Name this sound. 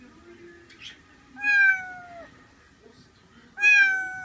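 kitten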